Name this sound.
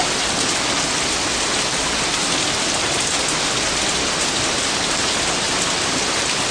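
rain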